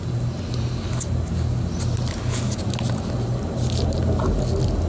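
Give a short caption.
Loose substrate being sprinkled from a small plastic cup into a plastic enclosure and pressed in by hand: a faint, soft patter with a few sharp, light clicks of plastic.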